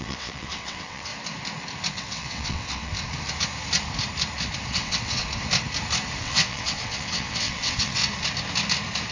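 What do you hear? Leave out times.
Tractor engine running steadily under load while a side-mounted Tiger boom mower cuts tall grass, growing louder as it comes closer.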